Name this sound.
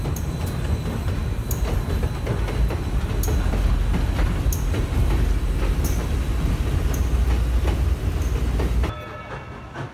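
steam locomotive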